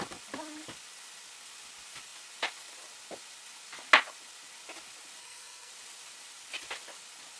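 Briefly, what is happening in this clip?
Kitchen knife cutting a Granny Smith apple on a cutting board: scattered sharp knocks and cuts.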